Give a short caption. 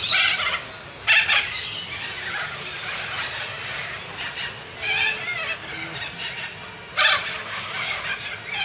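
Cockatoo calling: short, harsh screeches repeated at irregular intervals, some much louder than others.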